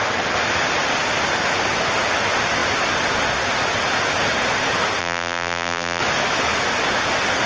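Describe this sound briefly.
Shallow stream rushing over stones.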